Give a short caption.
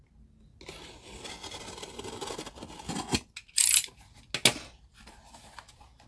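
Box cutter slitting the packing tape on a cardboard box.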